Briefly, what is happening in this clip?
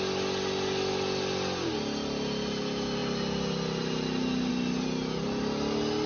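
Chevrolet S10 pickup's engine held at high revs through a tyre-smoking burnout.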